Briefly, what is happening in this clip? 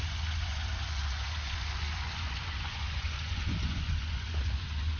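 Shallow creek water trickling over rocks.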